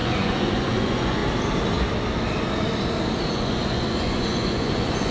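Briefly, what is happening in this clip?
R160 subway train with Siemens propulsion pulling out of the station.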